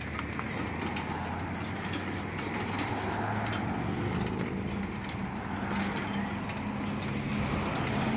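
Custom pedal-driven Husqvarna lawn tractor and trailed cart rolling over gritty pavement, the tyres crunching with many small clicks over a low steady hum.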